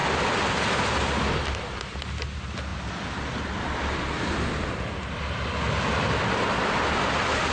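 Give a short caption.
Small waves breaking and washing up a sandy beach.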